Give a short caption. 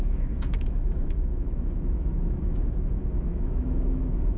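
Car driving along, a steady low rumble of engine and road noise with a faint engine hum coming and going.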